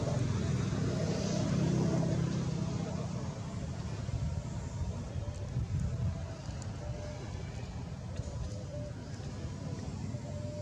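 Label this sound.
motor vehicle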